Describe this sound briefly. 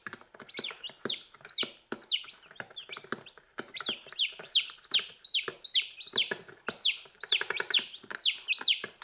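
A brood of day-old chicks peeping continuously.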